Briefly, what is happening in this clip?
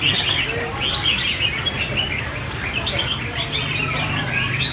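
Caged red-whiskered bulbuls chirping and calling, several birds at once in a busy, overlapping chatter, over a low steady hum.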